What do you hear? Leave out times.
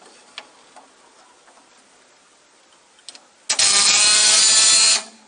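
Cordless drill driving screws into a wooden framing board.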